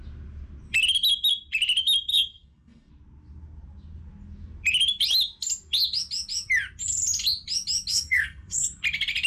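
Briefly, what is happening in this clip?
Orange-headed thrush singing in five bursts of rapid, trilled and slurred whistled phrases separated by short pauses, over a steady low background hum.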